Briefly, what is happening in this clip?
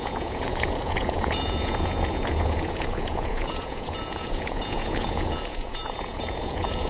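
Intro sound bed: a steady low rumbling noise under bright, high ringing strikes.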